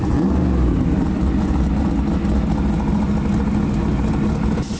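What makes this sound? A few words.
car engine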